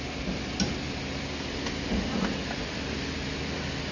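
Steady rushing noise of a large pedestal fan in a workshop, with a few light clicks and knocks scattered through it.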